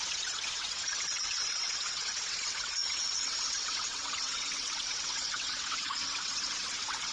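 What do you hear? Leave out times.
Heavy-duty long-arm lockstitch sewing machine running steadily, a fast even clatter with faint high squeaks, as it stitches a lifting loop onto a woven bulk bag.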